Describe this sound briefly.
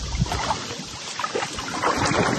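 Water sloshing and a run of small, irregular splashes as a hooked mullet thrashes at the surface near a person wading waist-deep in the river.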